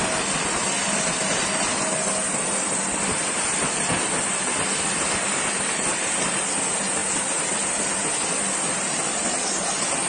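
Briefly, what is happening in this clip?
Gas flame torch burning with a steady, unbroken hiss as it is played over the face of a stone slab to give it a flamed finish.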